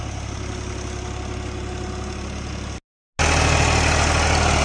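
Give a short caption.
New Holland Ghazi 55 hp diesel tractor engine running steadily under load while pulling a cultivator through the field.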